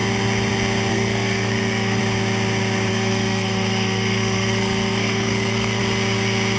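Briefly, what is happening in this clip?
Ultralight trike's engine and propeller running steadily in cruise flight, heard from on board, holding one even pitch with no revving up or down.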